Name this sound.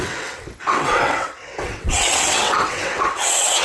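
breathing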